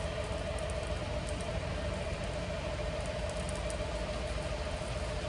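Engine running steadily: a constant low rumble with an even hum.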